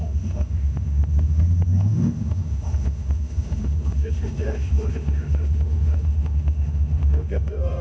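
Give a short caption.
The engine of a hot-rodded 1967 Oldsmobile Cutlass convertible running steadily as the car cruises slowly in traffic, heard from inside the car.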